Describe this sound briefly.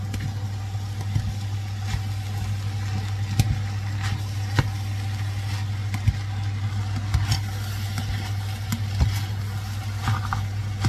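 White plastic spatula stirring fried rice in a large non-stick pot.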